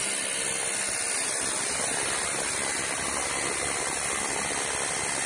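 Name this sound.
hammer drill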